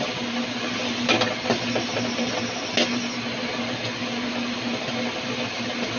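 Wheat-flour gulab jamun frying in oil in an aluminium kadai, a soft steady sizzle, while a metal slotted spatula turning them knocks against the pan a few times, the sharpest knock about three seconds in.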